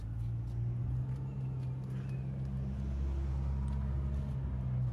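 Steady low hum of an idling vehicle engine, swelling slightly in the middle and easing off near the end, with a few faint clicks.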